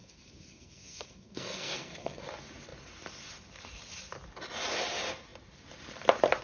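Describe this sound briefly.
Hands crushing and squeezing baked baking soda chunks and powder.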